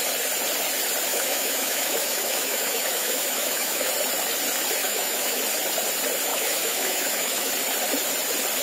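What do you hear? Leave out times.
Small rocky forest stream running over stones into a pool: a steady, even rush of water.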